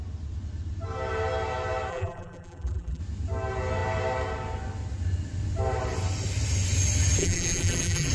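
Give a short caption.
Nathan K5LA chime horn on a Norfolk Southern AC44C6M locomotive sounding a long crossing sequence: eight blasts, mostly long with a couple of short ones, getting louder as the train approaches. Under the horn.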